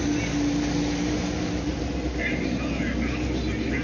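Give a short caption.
A motor vehicle passing on the street.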